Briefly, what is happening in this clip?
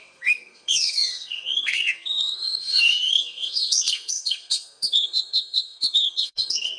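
Oriental magpie robin singing.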